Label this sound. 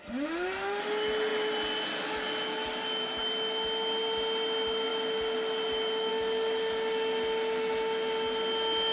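vacuum cleaner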